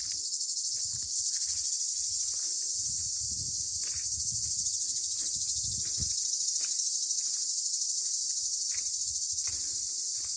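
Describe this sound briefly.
A chorus of cicadas singing in a continuous, high-pitched drone that holds steady throughout, with faint knocks and rustles underneath now and then.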